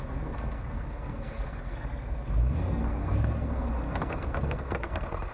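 UAZ-469 off-roader's engine running under load as the vehicle crawls down a snowy slope, revving up about two and a half seconds in.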